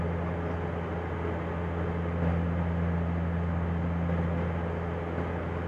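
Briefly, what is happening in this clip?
Inside the cabin of a Dash 8 Q400 in flight: its two Pratt & Whitney PW150A turboprop engines and six-blade propellers make a steady drone with a strong low hum.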